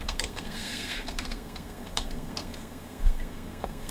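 Typing on a computer keyboard: a quick run of keystrokes that thins out after about two seconds. A single dull low thump comes near the end.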